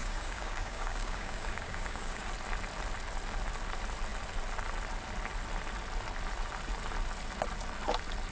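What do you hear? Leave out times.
Broth with fish pieces simmering briskly in a small black square pot over a tabletop burner: a steady bubbling with fine crackles, over a low steady hum.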